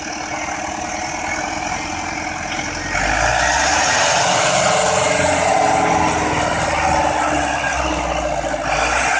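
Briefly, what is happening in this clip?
Diesel farm tractor engines running under load while pulling a stuck tractor and trailer out of mud.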